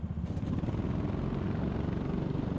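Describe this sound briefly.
Kart engine running at racing speed, heard onboard with other karts close by, a continuous drone.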